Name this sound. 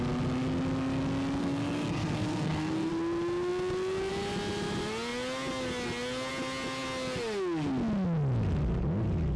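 motorcycle exhaust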